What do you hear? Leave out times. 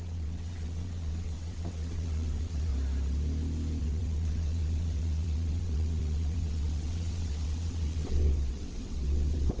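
Audi S4's supercharged 3.0-litre V6, fitted with a smaller EPL supercharger pulley, stage 2 tune and AWE Touring exhaust, idling steadily.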